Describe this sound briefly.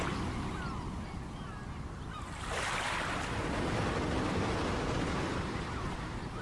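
Ocean waves washing in.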